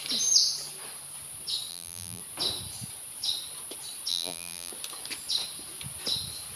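Hand tools working on the rocker arms of a six-cylinder Komatsu diesel engine's cylinder head during valve-clearance adjustment: a run of short high clicking strokes, roughly one every second, with light metal knocks and handling noise.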